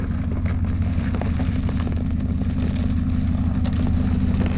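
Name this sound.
pickup truck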